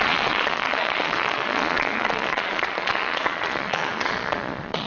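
Audience applauding, the clapping loudest at first and then thinning out and fading near the end.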